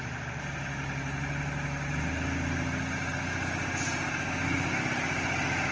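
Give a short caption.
Diesel engine of a loaded log truck working at low speed through mud.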